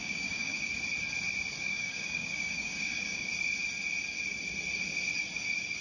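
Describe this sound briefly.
Dassault Rafale fighter's twin Snecma M88 turbofans running on the ground.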